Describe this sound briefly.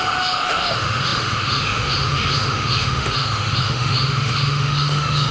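Outdoor rural ambience.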